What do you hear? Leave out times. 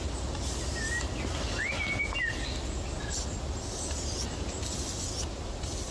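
Knife edge drawn in light, repeated strokes along sandpaper, a soft scraping rub: the set of four honing strokes that polishes an already sharp Scandi-ground edge.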